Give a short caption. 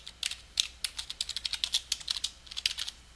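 Typing on a computer keyboard.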